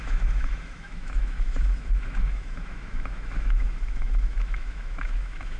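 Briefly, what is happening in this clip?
Downhill mountain bike ridden fast over a rough dirt trail, heard from a helmet-mounted camera: a heavy, uneven rumble of wind and vibration on the microphone.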